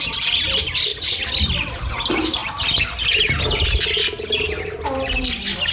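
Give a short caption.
A flock of budgerigars chattering nonstop, a dense overlapping mix of warbles, chirps and squawks with no pause.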